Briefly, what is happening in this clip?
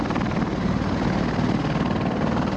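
Several CH-53E Super Stallion heavy-lift helicopters lifting off and climbing away, their three-turbine engines and main rotors making a steady, loud noise.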